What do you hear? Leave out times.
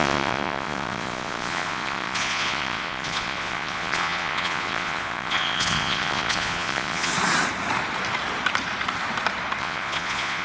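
Hockey practice on ice: skate blades scraping and carving, with scattered knocks of sticks and pucks over a steady hiss. There are a few brief high chirps.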